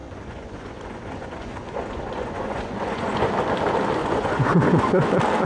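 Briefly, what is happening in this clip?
Hard plastic wheels of a child's pedal go-kart rolling over a gravel and dirt path, a noisy hiss that grows steadily louder as the kart comes closer.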